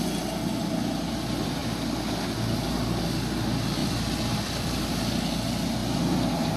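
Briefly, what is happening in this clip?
Tractor diesel engine running steadily under load while driving a rear-mounted straw chopper whose spinning rotor shreds dry crop stubble: a continuous engine drone with a dense hiss of chopping over it.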